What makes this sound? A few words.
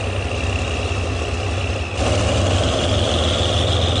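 diesel locomotive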